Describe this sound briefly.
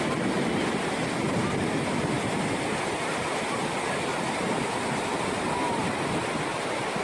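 Steady wash of Pacific Ocean surf breaking on a beach.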